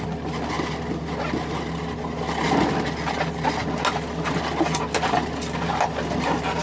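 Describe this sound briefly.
Inflated latex balloons squeaking and rubbing against each other as they are handled and twisted.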